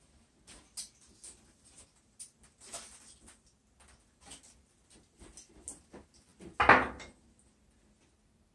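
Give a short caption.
Volkl Cyclone tennis string being threaded and pulled through a racquet's grommet holes: faint scattered rustles and clicks of handling.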